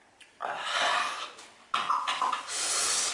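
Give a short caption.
A person chewing raw green chili with faint clicks.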